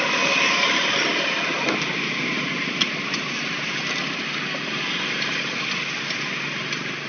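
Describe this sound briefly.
Road traffic, with motorbikes, passing by: a wash of engine and tyre noise that swells and fades several times. A few short sharp clicks.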